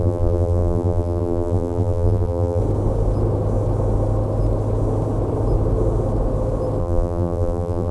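Steady low hum of a moving car's engine and tyre noise, heard from inside the cabin.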